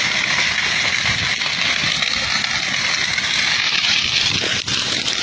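Steady outdoor rush with irregular low thumps of wind and handling on a phone microphone as it is carried through tall grass, and a single sharp crack about four and a half seconds in.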